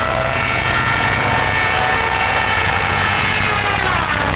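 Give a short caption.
Junkers Ju 87 Stuka dive bomber in a dive.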